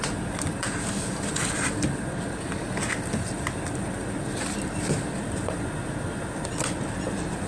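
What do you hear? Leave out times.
Cardboard pieces and a plastic toy wheel being handled and set down on a table.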